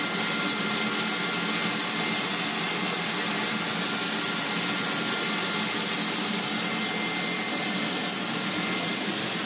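Vorwerk robot vacuum running as it cleans a rug: a steady hiss of its suction fan, with a thin high whine over it.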